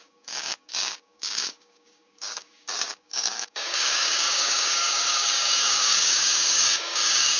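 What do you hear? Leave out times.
MIG welder laying a quick string of short tack welds, each a brief burst.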